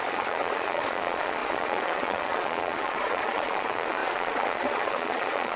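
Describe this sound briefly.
Shallow, clear stream running over stones and small riffles: a steady, unbroken rush and babble of water.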